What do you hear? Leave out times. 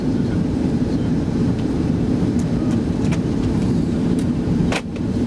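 Airbus A380 cabin noise during descent: a loud, steady, low rush of engines and airflow heard from a window seat.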